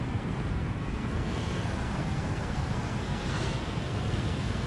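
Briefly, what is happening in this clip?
Steady rush of turbulent water pouring out below a dam spillway, heavy in the low end, with wind rumbling on the microphone.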